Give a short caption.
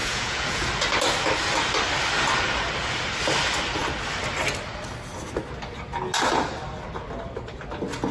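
Light clicks, taps and scrapes of screws being started by hand into the sheet-metal sidewall panel of a gas grill cabinet, the thin panel knocking now and then. A louder clatter of knocks comes late on.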